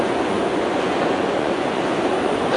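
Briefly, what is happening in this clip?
Freight train's autorack cars rolling past.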